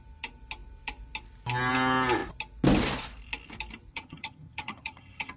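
Cuckoo clock ticking steadily, about three to four ticks a second. About one and a half seconds in, a cow moos once for under a second; just before three seconds in, a short, loud rush of noise is the loudest sound, and then the ticking carries on.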